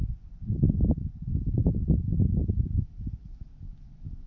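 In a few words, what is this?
microphone noise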